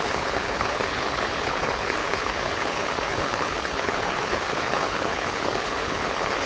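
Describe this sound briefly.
Heavy rain falling steadily on wet ground and standing water, a dense even hiss.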